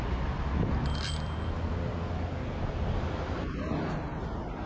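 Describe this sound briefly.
Steady wind and riding rumble on the microphone of a camera on a moving bicycle.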